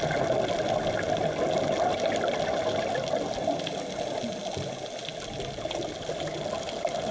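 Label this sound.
scuba regulator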